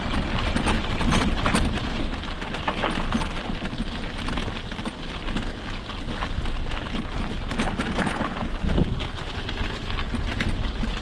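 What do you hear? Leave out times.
Riding noise from an electric mountain bike on a dirt trail: a steady rumble of wind and tyres on the microphone, with scattered sharp knocks and rattles.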